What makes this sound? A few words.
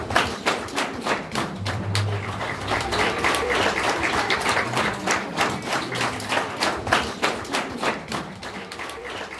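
applause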